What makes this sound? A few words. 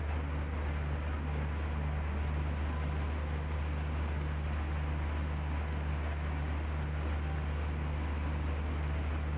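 electric locomotive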